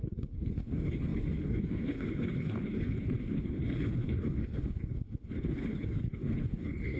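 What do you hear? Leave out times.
Vekoma motorbike coaster train running along its track at speed, a continuous loud rumble mixed with wind buffeting the onboard camera's microphone.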